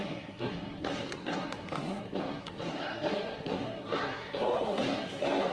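Drill marching footsteps of a color guard on a hardwood gym floor: steady thuds of boots striking in step, about two a second, with voices heard between them.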